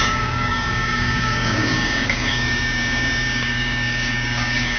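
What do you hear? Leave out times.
Andis Master magnetic-motor hair clipper running with a steady buzz while cutting hair close at the side and back of the head for a fade.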